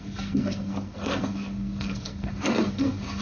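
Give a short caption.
Cats scratching and bumping against a cardboard box: irregular clusters of short scrapes and taps on the cardboard, over a steady low hum.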